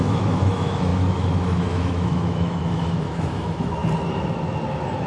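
Berlin S-Bahn class 485 electric train heard from inside the car while running and slowing into a station: a steady low rumble of the running gear, with a faint high whine gliding slowly down in pitch and the overall sound easing off as the train decelerates.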